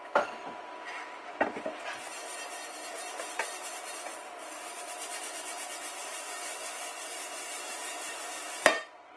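Dry mustard seeds and husks rattling and hissing in a stainless steel colander nested in a pot as it is shaken to sift the seeds through the holes, with a few metal clanks of colander against pot and a loud clank near the end as the shaking stops.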